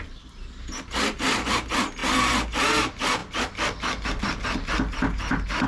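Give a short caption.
Cordless drill driving a wood screw into film-faced plywood in short, uneven bursts.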